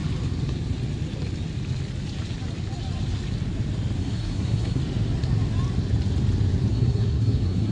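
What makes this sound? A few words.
traffic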